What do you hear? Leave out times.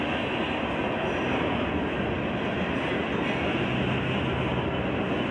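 CSX freight train's open-top hopper cars rolling past close by: a steady, loud rumble of steel wheels on rail that neither builds nor fades.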